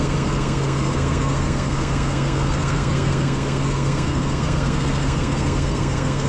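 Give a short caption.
Helicopter running steadily: a loud, even drone of turbine and rotors with a constant low hum.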